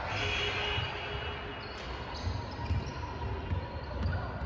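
Basketball being dribbled on a hardwood gym floor, with repeated low thuds and players' footsteps during live play, echoing in a large gym.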